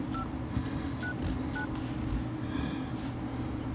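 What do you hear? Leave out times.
Samsung Galaxy A50 dialer keypad tones: short two-tone touch-tone beeps, about eight of them at uneven intervals, as a hidden service code is keyed in digit by digit.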